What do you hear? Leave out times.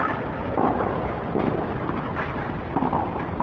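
Tennis balls struck by rackets and bouncing on a clay court during a doubles rally.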